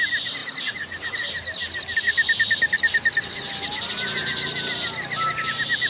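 A cat's long, drawn-out yowl that rises and then falls in pitch, about halfway through, in a standoff between two cats. Behind it come fast repeated chirping and a steady high drone, with a few short whistled notes near the end.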